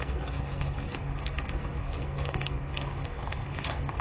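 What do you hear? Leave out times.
Paper being handled.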